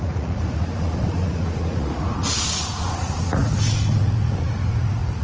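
A steady low hum with two short, loud bursts of hiss about three seconds apart and a single sharp click between them.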